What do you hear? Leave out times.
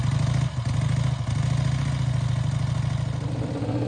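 V-twin motorcycle engines running.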